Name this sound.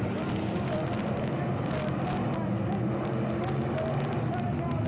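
race car engine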